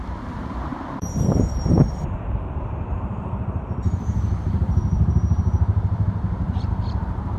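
Street ambience: low rumble of road traffic mixed with wind buffeting the microphone, with two louder surges about one and a half seconds in and a stronger fluttering rumble in the second half.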